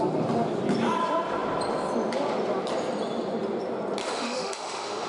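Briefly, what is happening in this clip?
A pelota ball being struck and bouncing off the walls and floor of an indoor court.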